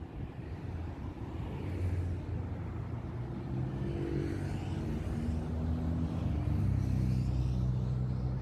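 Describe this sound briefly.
Street traffic with cars passing, and a Rome articulated tram approaching along the track and pulling into the stop, its running hum growing steadily louder.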